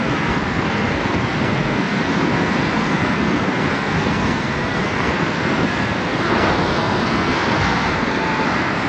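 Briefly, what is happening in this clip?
Kaabo Wolf King GT electric scooter ridden at speed: steady wind rush over the microphone and tyre noise, with a thin whine from the hub motors that drifts slightly in pitch.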